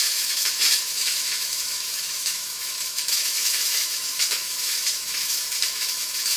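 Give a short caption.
Food sizzling and crackling as it fries in a pan under a splatter screen, a steady hiss full of small spits that grows louder a few times.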